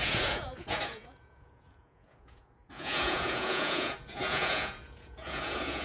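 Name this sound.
scraping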